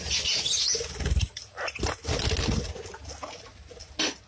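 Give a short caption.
Budgerigars flapping their wings and scuffling about in short, irregular bursts.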